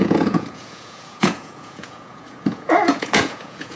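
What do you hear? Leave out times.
A cardboard mailer box and paper being handled and opened: irregular rustling, crinkling and sharp taps of card and paper.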